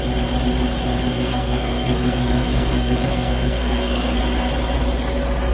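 Benchtop milling machine with a 750 W DC spindle motor running while the cutter takes a side cut in the part, the table fed by hand along the X axis. A steady whirring hiss with a faint even hum.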